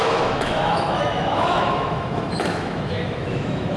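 Squash ball being struck by rackets and hitting the court walls during a rally: three sharp strikes, each echoing, the first and loudest at the start, another just over half a second later and a third past the halfway point.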